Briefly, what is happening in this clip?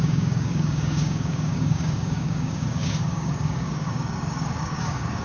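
Steady low hum of an engine running.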